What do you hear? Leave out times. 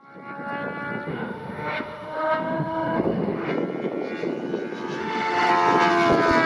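Saito FG-90R3 three-cylinder radial petrol engine of a large scale model warplane flying.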